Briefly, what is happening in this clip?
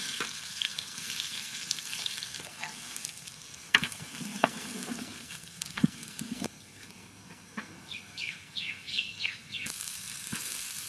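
Hot oil sizzling in a large aluminium pot as bay leaves and whole spices fry, with a wooden spatula scraping and stirring against the pot.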